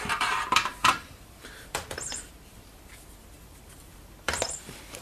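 Light handling noises on a workbench: a thin aluminum chassis plate being shifted on a cutting mat. A short scrape at the start, a couple of sharp knocks about one and two seconds in, and another brief scrape near the end.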